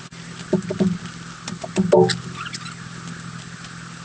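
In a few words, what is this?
chainsaw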